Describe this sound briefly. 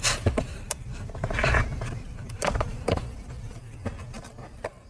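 A plastic pry tool working along the plastic top trim strip of a Lenovo IdeaPad Gaming 3 laptop, with a run of sharp clicks and snaps as the cover's clips are worked loose, and scraping and rubbing between them.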